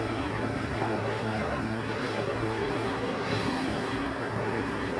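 Forklift engine running steadily as the forklift drives with a load of sawn timber on its forks, a continuous low drone.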